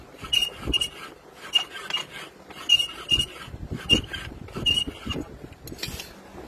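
Metal tools and parts striking one another: irregular light metallic clinks and taps, about two a second, each with a short high ring. The strikes stop shortly before the end.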